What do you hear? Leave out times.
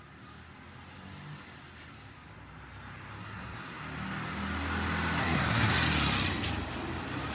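A motor vehicle passing by.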